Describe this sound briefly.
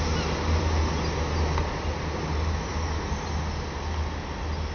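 Class 159 'Sprinter' diesel multiple unit pulling away.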